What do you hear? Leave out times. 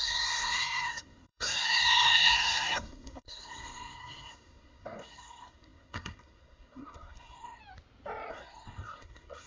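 Young kittens meowing over and over.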